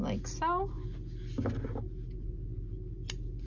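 A short rising hum of the voice near the start, then a sharp snip a little under one and a half seconds in and a lighter click later: scissors trimming a woven-in cotton yarn tail.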